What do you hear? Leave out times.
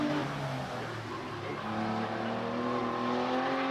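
Aston Martin V12 Vantage's V12 engine at full throttle as the car passes and pulls away.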